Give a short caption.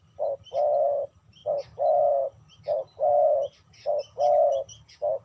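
Spotted dove cooing.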